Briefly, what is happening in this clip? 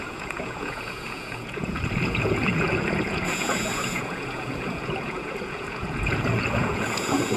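Scuba diver's regulator breathing heard underwater: a short hiss of each inhalation and a rumble of exhaled bubbles.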